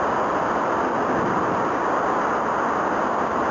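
Strong wind: a steady, even rush of noise with no gusts standing out.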